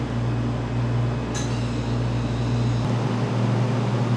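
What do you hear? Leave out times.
Steady low machine hum with hiss, like a fan or an appliance running.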